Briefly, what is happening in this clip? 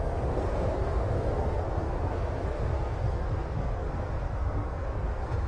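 A car driving, with a steady low rumble of tyre, road and engine noise that holds even throughout.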